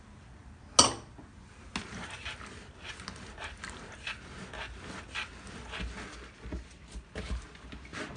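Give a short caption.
Hands mixing flour into wet yeast dough in a plastic bowl and kneading it: irregular soft squishing and rubbing strokes.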